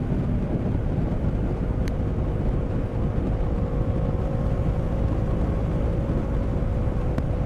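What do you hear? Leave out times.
Motorcycle engine under way.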